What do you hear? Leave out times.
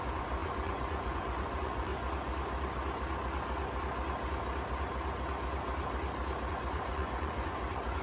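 Scania LBS141's 14-litre V8 diesel engine idling steadily, an even, low pulsing beat that does not change.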